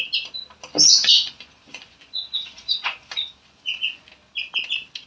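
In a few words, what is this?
chick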